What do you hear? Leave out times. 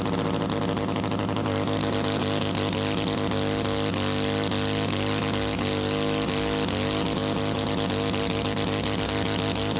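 Modified pulling garden tractor's engine running at a steady low speed.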